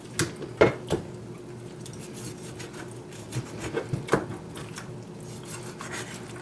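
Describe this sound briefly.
French billhook chopping through a raw chicken carcass onto a cutting board.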